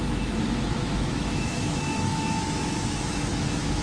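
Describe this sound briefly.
Adhesive BOPP tape coating machine running: a steady mechanical drone of turning rollers and drives, with faint steady whines over it.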